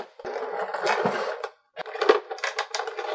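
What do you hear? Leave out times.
Rigid clear plastic packaging crinkling and crackling in irregular bursts as it is handled, cut at with a small plastic safety cutter and pulled apart.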